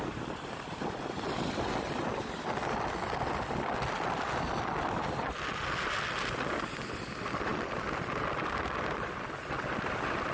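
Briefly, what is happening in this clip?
Wind buffeting the microphone of a phone filming from a moving vehicle, over the steady noise of city road traffic.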